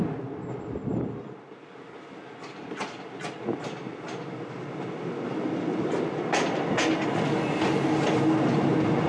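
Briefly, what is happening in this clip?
TransPennine Express train of Mark 5A coaches with a Class 68 diesel locomotive running into the platform.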